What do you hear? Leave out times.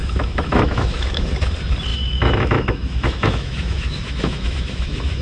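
Outdoor ambience on a fishing boat: a steady low wind rumble on the microphone.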